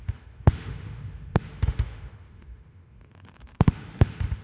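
Firecrackers going off: a run of sharp bangs at uneven intervals, each with a short echo trailing after it, over a low rumble.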